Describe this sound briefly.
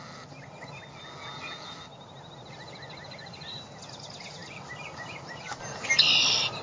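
Spring birdsong: birds chirping and trilling throughout.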